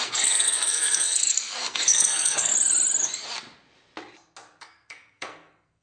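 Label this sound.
drill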